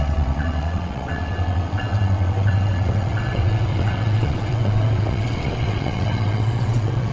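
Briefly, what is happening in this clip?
NJ Transit passenger train passing close at speed.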